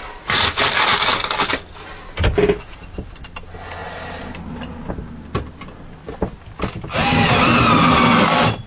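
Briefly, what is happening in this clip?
Cordless drill-driver driving screws into pine cabinet parts: several runs of a motor whine that climbs and drops in pitch with the trigger.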